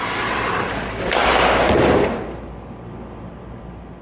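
A rush of noise with two heavy thumps about half a second apart, after which the sound fades away.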